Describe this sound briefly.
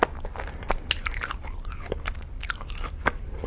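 Close-miked eating of chocolate-coated ice cream bars covered in crushed nuts: crackly bites through the chocolate shell and nuts, with chewing in between. The bites come irregularly and without pause, over a steady low hum.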